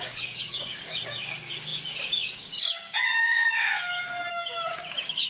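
Month-old Ayam Cemani chicks peeping continuously in quick, high chirps. About two and a half seconds in, a rooster crows once, a call of about two seconds that falls slightly at the end and is the loudest sound here.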